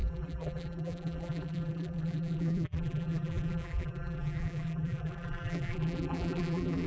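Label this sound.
traffic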